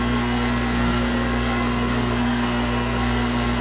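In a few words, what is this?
hum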